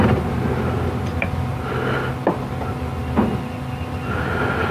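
Three faint clicks about a second apart, the middle one the sharpest, as a caliper and transmission parts are handled on a metal workbench, over a faint steady hum.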